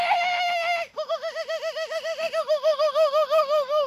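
A man's high, falsetto animal-like call, held on one note for about a second, then warbling quickly up and down, about six wobbles a second.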